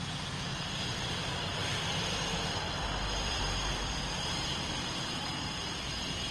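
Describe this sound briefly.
A pickup truck's engine running at low speed as it pulls slowly across a parking lot.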